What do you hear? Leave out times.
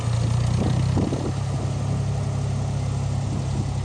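Ford 4000 farm tractor's engine running steadily as it drives across a field with a rear-mounted rotary mower.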